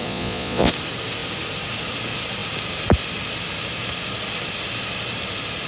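New York strip steaks sizzling on a charcoal hibachi grill: a faint steady hiss. Two sharp pops come about two seconds apart, the second louder.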